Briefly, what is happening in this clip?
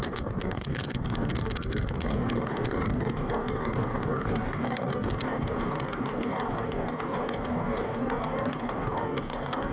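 Wind buffeting and road rumble on a handlebar-mounted camera's microphone during a bicycle ride, with frequent clicks and rattles from the bike and mount.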